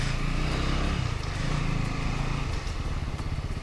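KTM Duke 200's single-cylinder engine under way, its revs climbing and then dropping about a second in.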